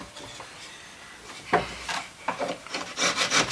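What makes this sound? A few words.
cordless drill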